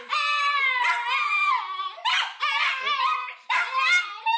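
Two small dogs howling and yipping together in excitement, long wavering high-pitched howls overlapping one another, with a few short breaks.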